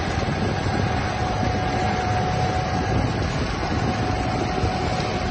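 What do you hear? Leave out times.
Chicory root harvester and tractor running steadily as they lift chicory roots, a dense machine noise with a low hum and a faint steady whine above it.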